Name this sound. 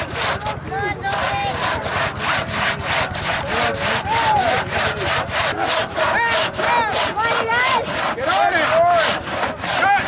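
crosscut saw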